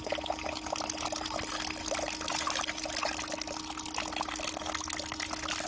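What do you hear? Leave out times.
Pond water splashing and pouring continuously, with many small splashes close together, over a steady low hum.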